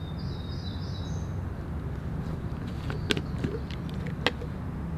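A songbird gives a short high call in the first second or so, over a steady low background rumble. About three and four and a half seconds in come two sharp clicks.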